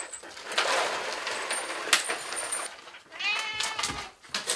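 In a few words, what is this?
cat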